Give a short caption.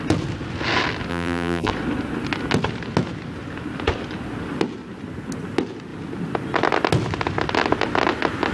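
Aerial fireworks shells going off in a display, many sharp bangs at uneven intervals, with dense clusters of rapid crackling pops at three points.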